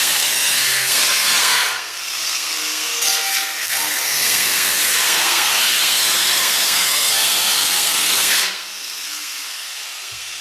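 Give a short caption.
Angle grinder with a cutting disc cutting through the sheet steel of a Ford F100 cab in several long cuts.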